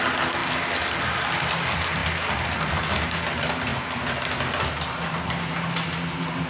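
H0-scale model train, a locomotive pulling one coach, running along the layout track. The wheels make a steady fine rattle and clicking on the rails, with a low motor hum that grows stronger near the end.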